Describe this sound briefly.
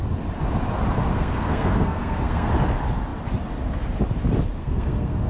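City road traffic with a steady low rumble of wind on the microphone.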